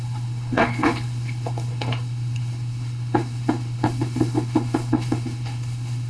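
Two sharp knocks on the desk, close together about half a second in, then a quick run of about a dozen light taps halfway through, over a steady low hum.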